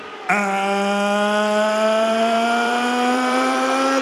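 Ring announcer's drawn-out "Aaaand", a single held vowel that starts about half a second in and lasts about three and a half seconds, slowly rising in pitch. It is the suspense-building lead-in to naming the winner of a unanimous decision.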